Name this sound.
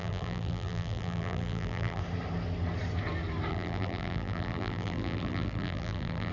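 aircraft engine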